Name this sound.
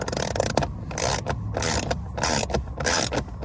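ratchet wrench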